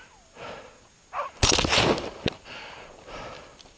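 A single rifle shot about one and a half seconds in, loud and sudden with a short ringing tail, and a second, sharper crack just under a second later. Before and after it the hunter's faint breathing.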